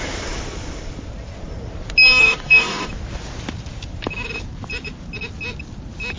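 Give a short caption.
Minelab Equinox 800 metal detector beeping as its coil passes over a buried metal target.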